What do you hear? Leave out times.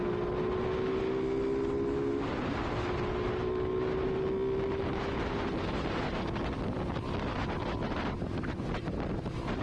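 Wind rushing over the microphone on a motorcycle at highway speed, steady and loud, with the engine running underneath.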